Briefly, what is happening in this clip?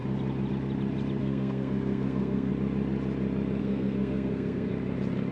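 Several supercar engines, Lamborghini Huracán V10s among them, running at low revs.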